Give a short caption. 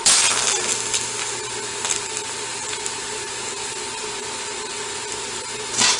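TIG welder tacking a bracket.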